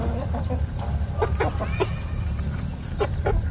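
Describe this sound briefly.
Chickens clucking.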